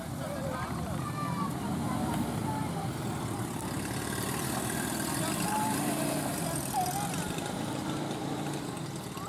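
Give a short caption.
An engine running steadily, with people talking in the background.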